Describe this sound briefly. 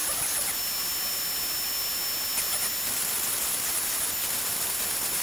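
Shapeoko XXL CNC router cutting Baltic birch plywood: the palm-router spindle runs at a steady high whine.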